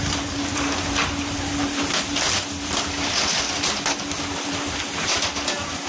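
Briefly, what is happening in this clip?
Pole-caught fish being flung aboard a fishing boat and slapping and flopping on the deck.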